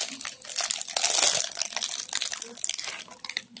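Plastic trading-card pack wrapper crinkling in the hands, a dense run of crackles that thins out near the end.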